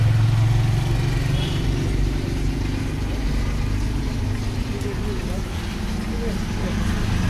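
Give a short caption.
Busy background noise: a steady low hum and rumble with indistinct voices of people around.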